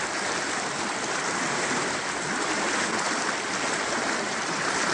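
Fast-flowing creek swollen with floodwater, rushing steadily.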